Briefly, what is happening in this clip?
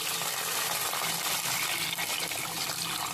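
Chicken stock poured in a steady stream into a hot pan of frying onion and tomato, splashing and sizzling.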